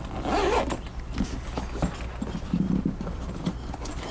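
Zipper of a black fabric-covered hard carrying case being pulled open in several short pulls.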